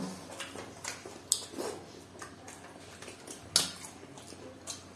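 Close-miked eating sounds: chewing and lip smacks on fried chicken-skin pakoras, with scattered sharp clicks, the loudest about three and a half seconds in.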